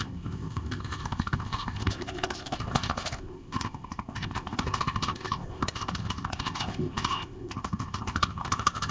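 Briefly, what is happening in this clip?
Fingers stirring salt into water in a glass jar: the undissolved grains scrape on the glass in a fast run of small scratching sounds and light clinks.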